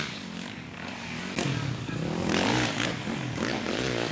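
Enduro dirt bike engines revving up and down as the bikes ride the course, the pitch rising and falling with throttle and gear changes. They get louder about two and a half seconds in.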